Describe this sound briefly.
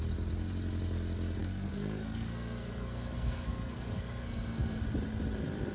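Toyota Publica pick-up truck's engine running at raised, steady revs.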